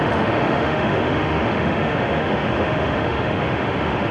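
A motorcycle riding along at a track speed limit of about 40 km/h: a steady rush of wind and road noise with no clear engine note.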